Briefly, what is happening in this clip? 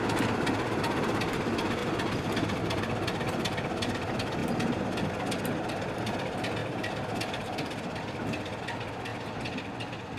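Class 27 diesel locomotive's Sulzer six-cylinder engine working as the locomotive pulls past at low speed.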